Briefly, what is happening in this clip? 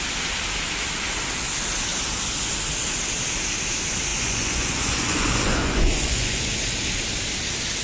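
Steady, loud rush of water, an even hiss with no rhythm.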